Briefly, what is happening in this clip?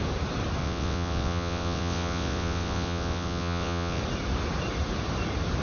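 Heavy water rushing through an opened dam gate, a steady unbroken roar of turbulent flow.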